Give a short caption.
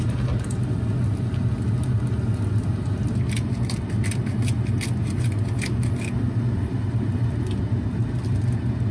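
A few soft plastic-bag crinkles and clicks.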